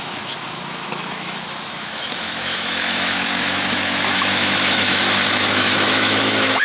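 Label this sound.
go-kart engine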